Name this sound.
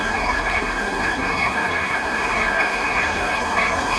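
train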